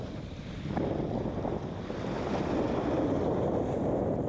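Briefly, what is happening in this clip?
Wind buffeting the microphone in gusts, over choppy lake water lapping and splashing against a rocky shore.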